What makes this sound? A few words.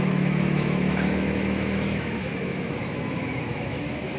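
engine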